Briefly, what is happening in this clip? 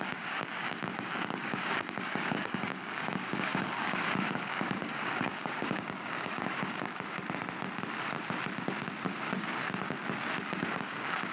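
Fireworks going off in a dense barrage.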